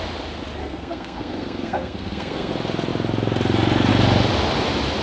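A motor vehicle's engine passing close by, growing louder to a peak about three and a half seconds in and then fading, over the steady wash of waves on the shore.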